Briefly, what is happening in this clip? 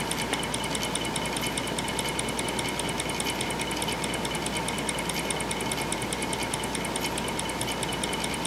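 Small model traction engine, a Mamod-style copy with a 3/16-inch bore and 3/8-inch stroke, running steadily. It makes a faint, rapid, even ticking from the engine and its gear train.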